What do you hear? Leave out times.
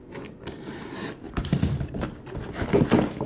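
Bubble wrap crinkling and rustling in irregular bursts as hands unwrap and handle small cardboard trading-card boxes.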